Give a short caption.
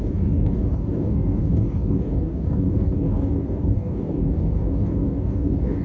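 Steady low rumble of an airliner's engines and airflow, heard inside the passenger cabin, with a faint steady whine.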